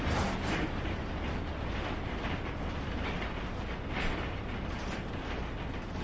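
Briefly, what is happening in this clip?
Yangzijiang WG6100NQC4 city bus heard from inside, its front-mounted NQ160N4 engine running steadily under road noise, with short body rattles now and then.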